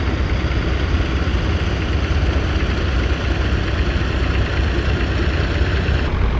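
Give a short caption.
A vintage tractor engine running steadily while it pulls a plough through the field.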